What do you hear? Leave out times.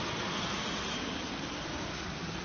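Airbus A400M military transport's four TP400 turboprop engines as it flies low overhead on landing approach.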